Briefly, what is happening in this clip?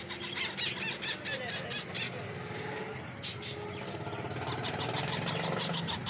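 Parrot chicks calling as they are hand-fed.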